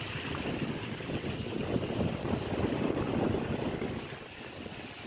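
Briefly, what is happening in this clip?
A Suzuki car driving on a rain-soaked road, heard from inside the cabin: a steady rush of tyre hiss on wet asphalt and wind noise.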